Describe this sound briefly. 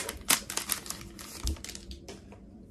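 Foil wrapper of a Pokémon Trading Card Game booster pack crinkling as it is torn open by hand.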